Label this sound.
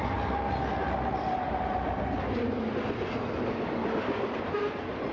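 freight train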